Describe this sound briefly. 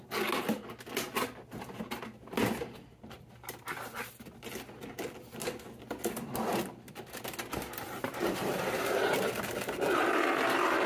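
Cardboard box and clear plastic blister trays being handled and pulled apart: irregular crinkling, scraping and clicking of stiff plastic and cardboard.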